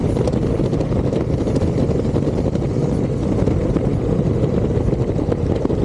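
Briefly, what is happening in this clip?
Harley-Davidson Dyna Super Glide Custom (FXDC) V-twin engine running steadily while the motorcycle cruises along at an even speed.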